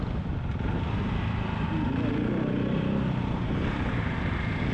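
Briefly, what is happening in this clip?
KTM 690 enduro motorcycle's single-cylinder engine running under way on a dirt trail, the revs rising and falling.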